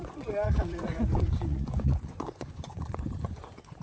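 Hooves of several horses walking on a dirt track, making an irregular run of soft clops, with a short bit of talk in the first half.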